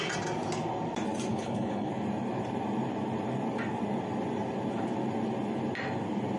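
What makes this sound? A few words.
hammer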